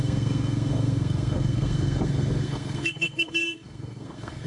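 Motorcycle engine running steadily, then easing off about three seconds in as a horn gives several quick toots.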